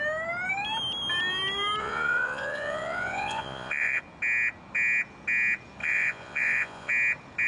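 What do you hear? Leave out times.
SPY 5000m car alarm siren sounding and cycling through its tones.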